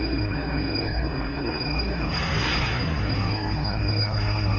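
Induction furnace running: a steady high-pitched whine made of several fixed tones over a low hum, with a brief hiss swelling up about two seconds in.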